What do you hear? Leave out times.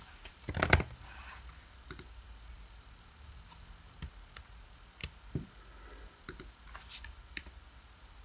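Computer keyboard typing: scattered faint key clicks.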